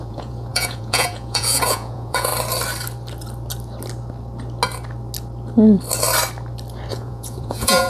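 A metal spoon clinking and scraping against a soup plate several times while someone eats soup, with sipping from the spoon.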